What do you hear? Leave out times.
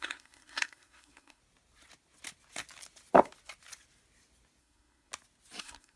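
Oracle cards being handled: scattered short papery rustles and slides as cards are drawn and laid down.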